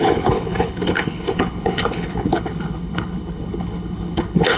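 Cardboard trading-card box being handled and opened: a scatter of light clicks, taps and scrapes, then two sharp clicks near the end, the second the loudest.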